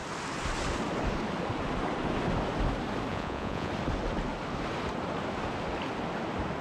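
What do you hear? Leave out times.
Whitewater rapids of a creek rushing close around a kayak, a steady loud churn that grows a little louder as the water gets rougher, with a few brief louder splashes.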